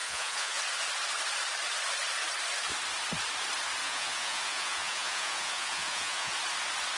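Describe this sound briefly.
Steady rush of a mountain creek flowing over rocks.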